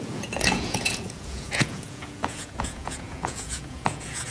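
Felt-tip marker drawing on a flip-chart pad: irregular sharp taps and short scratchy strokes as lines and letters are written.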